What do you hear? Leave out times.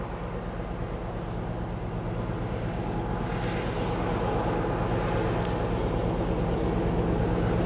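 Class 60 diesel locomotive hauling a train of empty oil tank wagons approaches and passes, its engine's steady low drone growing louder.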